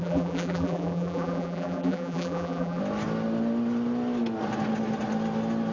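Opel Corsa rally car's engine heard from inside the cabin, driven hard with its pitch climbing and then dropping at each gear change, the longest pull ending about four seconds in. A few sharp clacks of gravel strike the underside of the car.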